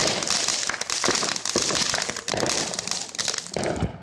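Homemade firework fountain spraying sparks with a loud hiss and dense crackling, which dies down near the end as the fountain burns out.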